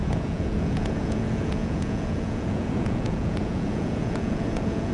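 Snowmobile running steadily at part throttle at about 120 km/h, heard from on board. The source is a 2022 Ski-Doo Mach Z with a 900 ACE Turbo R turbocharged three-cylinder four-stroke, fitted with an aftermarket ECU tune and downpipe. It makes a dense, even rumble with a faint steady engine tone and a few light clicks over bumpy snow.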